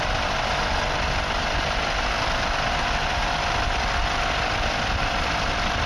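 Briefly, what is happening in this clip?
Twin 12V electric air compressors running steadily with a constant hum, inflating the air beams of a Karsten 350 inflatable tent. Gusts of wind rumble on the microphone through the first two-thirds.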